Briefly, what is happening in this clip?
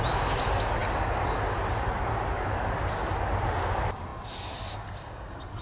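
Woodland ambience: small birds chirping now and then over a faint steady hiss.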